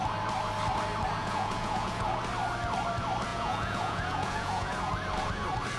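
Emergency vehicle siren sounding a fast yelp, heard from inside the vehicle's cab over the engine hum. About halfway through, a second, steadier siren tone slowly rises in pitch alongside it.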